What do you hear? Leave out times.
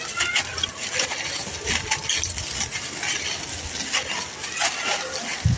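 Dry sand-cement chunks crumbling and crunching in bare hands, gritty crackles with loose sand pouring down.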